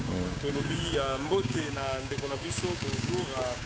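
A man talking over a motorcycle engine running close by, a steady low rumble under his voice.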